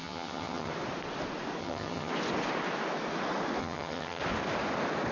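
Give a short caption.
Small sea waves breaking and washing up a sandy beach.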